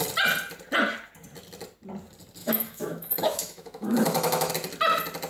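Cockapoo puppy growling in play, with several short, sharp barks breaking in between the growls.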